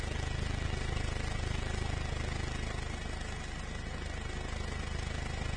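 Helicopter rotor and engine running steadily: a low, rapid pulsing with a thin high whine above it.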